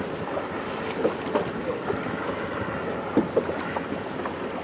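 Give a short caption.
Wind blowing across the microphone over choppy water sloshing against a boat's hull.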